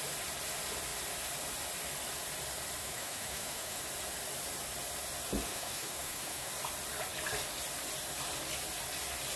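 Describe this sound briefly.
Kitchen tap running steadily, its stream splashing into a stainless steel sink basin as it fills with lukewarm water.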